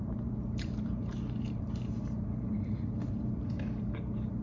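A person chewing a mouthful of pizza, with faint scattered crunches and mouth clicks, over a steady low hum.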